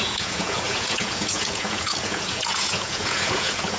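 People chewing and crunching on grilled chicken: a scatter of short, sharp crunches and clicks.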